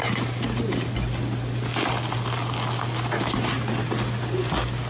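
Fingers tearing open a chocolate lava cake, its crust crackling and crumbling in irregular small clicks, over a steady low hum.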